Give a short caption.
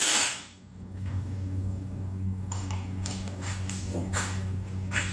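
Cordless impact driver running lug nuts onto a golf cart wheel in short, loud bursts.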